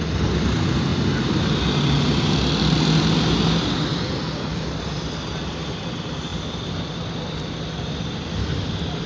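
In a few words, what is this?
bus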